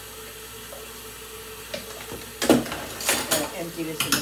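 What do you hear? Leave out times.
Kitchen tap running steadily into a stainless-steel sink.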